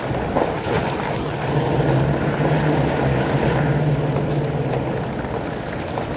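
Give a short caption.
Mountain bike rolling fast down a dirt single-track trail: tyre noise on the dirt and the rattle of the bike over bumps.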